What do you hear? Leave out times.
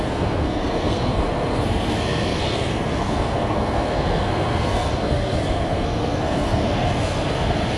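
Airbus A321-231's IAE V2500 turbofan engines running steadily at low taxi power as the airliner rolls off the runway after landing.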